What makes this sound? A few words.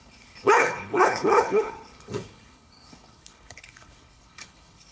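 dog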